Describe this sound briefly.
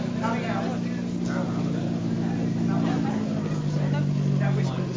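A Mini's engine running steadily.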